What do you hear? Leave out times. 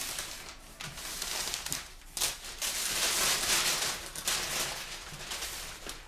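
Gift-wrapping paper being torn and crumpled off a cardboard box.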